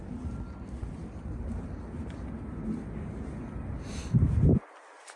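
Low wind rumble on the microphone over faint outdoor background noise, with a louder gust about four seconds in, then the sound cuts off suddenly.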